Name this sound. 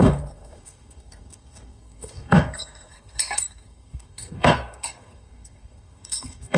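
axe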